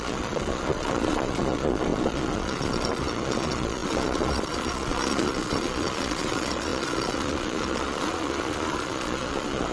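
Vehicle driving along a rough dirt street: steady engine and road noise, with a few light knocks and rattles during the first half.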